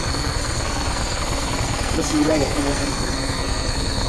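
Truck engine idling with a steady low rumble while the vehicle sits stopped, with a steady high-pitched insect chirr, like crickets, running alongside.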